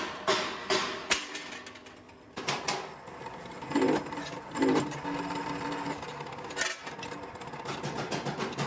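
Press brake running as steel sheet is bent, with a rhythmic mechanical clatter, a few heavier knocks in the middle, and the clatter turning faster and denser near the end.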